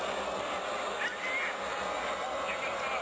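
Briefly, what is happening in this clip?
A large stadium crowd of football supporters calling and cheering, a steady dense mass of many voices with a few higher shouts standing out.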